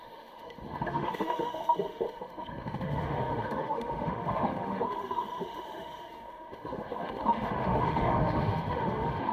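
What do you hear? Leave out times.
Scuba diver breathing through a regulator.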